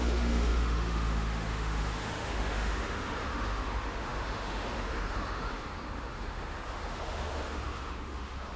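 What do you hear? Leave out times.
Road traffic: cars driving past on a city street one after another, each swelling and fading.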